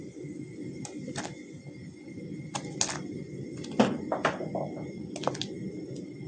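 Potato cubes being tipped off a glass cutting board into a pot of boiling soup: scattered sharp clicks and taps of the board and knife, a few at a time, over the steady low bubbling of the boil.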